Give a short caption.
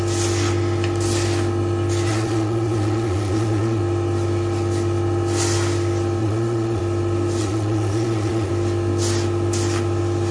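A steady low hum, with faint soft rustles here and there from hands working a dry sellou mixture of ground toasted almonds, sesame and flour in a wide bowl.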